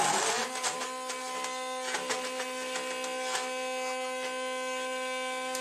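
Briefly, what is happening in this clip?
Atomberg BLDC mixer grinder motor running with a steady whine.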